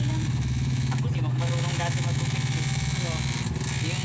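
Electric hair clippers buzzing steadily while cutting hair, a constant low hum, with faint voices in the background.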